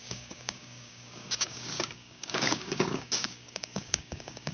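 Handling noise: scattered light clicks and taps with rustling as small plastic toy figures and the phone are moved over a fabric surface, densest in the middle. A faint steady low hum runs underneath.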